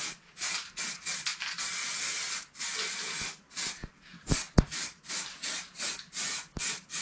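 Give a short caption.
Rust being scrubbed off a metal part by hand.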